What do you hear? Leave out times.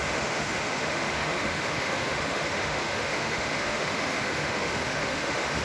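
Steady rush of moving water, a broad even hiss.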